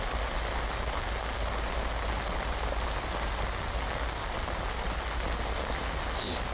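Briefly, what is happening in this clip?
Steady heavy rain falling on a lake's surface, an even hiss of drops.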